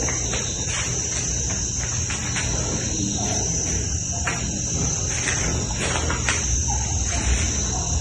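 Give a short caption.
Crickets chirring steadily in a high continuous trill. Faint scattered taps and knocks come from a barefoot person doing push-ups on a tiled floor.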